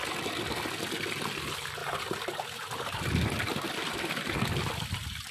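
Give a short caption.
Cassava peel crackling and snapping in small, scattered clicks as it is stripped off the roots by hand.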